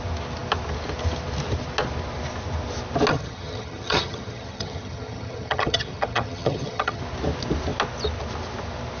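Bolts being tightened by hand with a 4 mm Allen key on a bedliner-coated plywood cubby cover: scattered light clicks and taps of the key against the bolt heads and panel.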